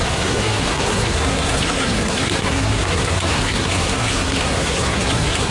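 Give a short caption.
Steady running water, trickling evenly.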